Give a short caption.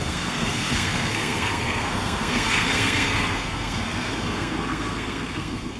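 A passing vehicle.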